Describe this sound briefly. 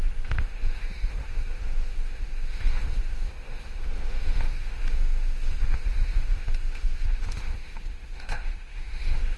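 Wind rumbling on the microphone of a handlebar-mounted action camera during a fast mountain-bike descent, with the tyres rolling on a dirt trail and the bike rattling and knocking over bumps throughout.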